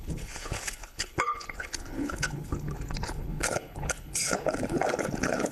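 Close-miked slurping and swallowing of milk tea drunk straight from the rim of a glass bowl, with many wet mouth clicks.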